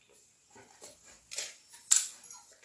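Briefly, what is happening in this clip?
Golden retriever chewing and crunching raw cauliflower leaves and stalks, with scattered clicks and taps from a knife cutting cauliflower over a steel pot and a few louder sharp crunches.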